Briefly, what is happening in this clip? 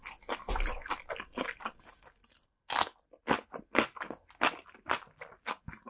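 Close-miked ASMR eating: a person chewing crunchy food in quick, irregular crunches and crackles.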